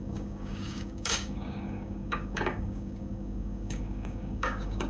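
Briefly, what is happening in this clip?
About eight scattered sharp clicks and ticks as monofilament fishing line and small metal swivels are handled on a wooden table.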